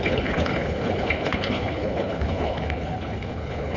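Small hail and rain falling: a steady hiss with sparse sharp ticks of pellets striking, the two clearest about a second in and near the end.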